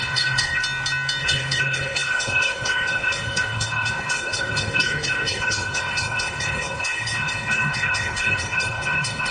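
Railroad grade-crossing warning bell ringing rapidly and steadily, about four to five strikes a second, each strike leaving a bright ringing tone. It is the crossing signal's warning that a train is approaching.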